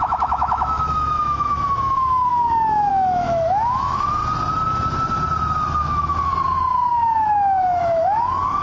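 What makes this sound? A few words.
siren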